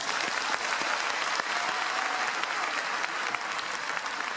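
Many people applauding together, a dense, steady clapping that breaks out at once.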